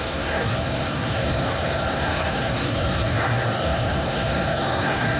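Corded electric dog-grooming clipper running with a steady buzz.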